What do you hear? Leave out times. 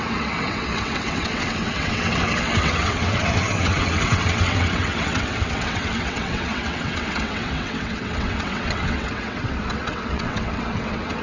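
HO-scale model freight train running on layout track: small electric motors whirring, with a fast patter of wheels clicking over the rail joints.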